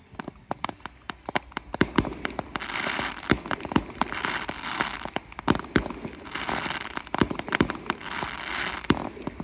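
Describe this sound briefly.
Fireworks display: aerial shells bursting in a rapid, irregular series of sharp bangs, with hissing between them.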